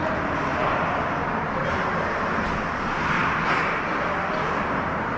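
Steady noise of an ice hockey rink during a game, heard at rink level: a continuous din with a few faint scrapes or knocks.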